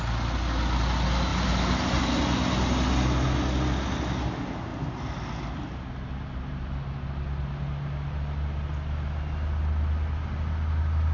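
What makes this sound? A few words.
truck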